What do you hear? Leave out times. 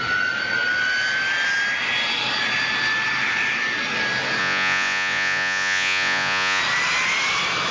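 McDonnell Douglas DC-10's three turbofan engines spooling up to takeoff power.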